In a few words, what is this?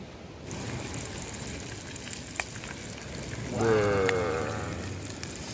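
frying food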